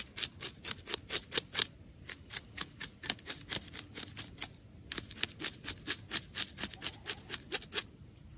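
Knife blade scraping the scales off a small fish in quick, sharp strokes, about four a second, in runs with short pauses.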